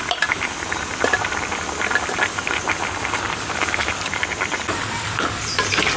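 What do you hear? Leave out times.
A steel ladle stirring a pot of vegetable curry freshly mixed with ground coconut paste, with scattered sharp clinks of metal on the steel pot over a steady sizzling simmer.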